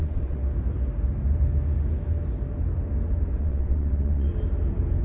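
A steady low hum, with a small bird chirping faintly several times in quick succession through the middle.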